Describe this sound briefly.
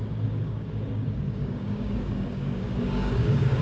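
Low engine rumble of passing traffic.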